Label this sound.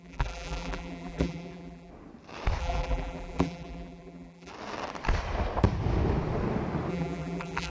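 fireworks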